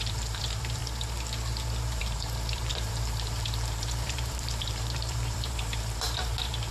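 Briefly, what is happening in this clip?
Flour-battered tempeh slices deep-frying in hot oil in a wok: a steady sizzle full of small crackles and pops, over a constant low hum.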